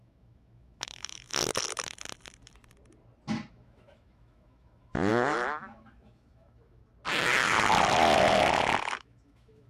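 A series of separate fart sounds with short pauses between them. The first, about a second in, is crackling and sputtering; a short one follows near three and a half seconds; a brief pitched one rises a little after five seconds; and a long, breathy, noisy one lasts about two seconds near the end.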